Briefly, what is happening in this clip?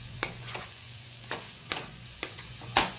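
Spice masala with cauliflower and potato sizzling in oil in a kadai while a wooden spatula stirs, knocking and scraping against the pan.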